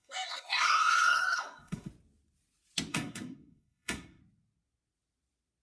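A loud, high shriek that swoops up and down in pitch for about a second and a half, followed by a run of thumps: one, then three in quick succession, then a last one.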